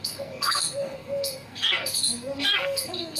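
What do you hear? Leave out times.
Grey francolins calling.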